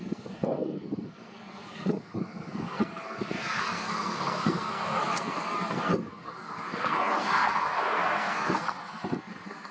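Road traffic going by: two vehicles swell up and fade away one after the other, over a steady outdoor rumble.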